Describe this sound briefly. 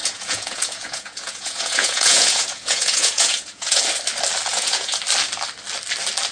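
Clear plastic wrapping around a stack of LEGO instruction booklets being torn open and handled by hand: irregular crinkling with scattered sharp crackles.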